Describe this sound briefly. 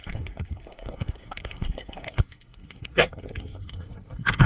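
Seawater sloshing and gurgling, with irregular sharp knocks and clicks throughout.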